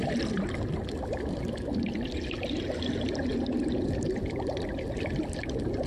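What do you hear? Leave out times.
Shallow seawater sloshing and bubbling around an underwater camera, a steady churning noise with many scattered clicks and crackles.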